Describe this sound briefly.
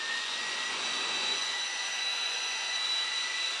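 Corded handheld electric blower running at full speed: a steady high motor whine over a rush of air.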